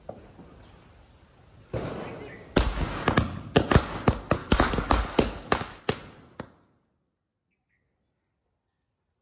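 A short string of small firecrackers going off. A fizzing hiss starts about two seconds in, then over a dozen sharp bangs crackle in quick, uneven succession for about four seconds and stop.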